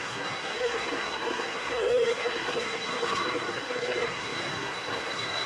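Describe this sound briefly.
Grain hopper wagons rolling past with a steady rumble and wheel squeal.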